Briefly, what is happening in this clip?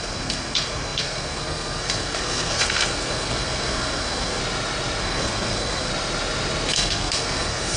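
Scattered light clicks and crinkles as chopped pecans are shaken from a foil packet and sprinkled by hand onto cookie dough on baking pans, over a steady fan whir from the preheating countertop convection oven.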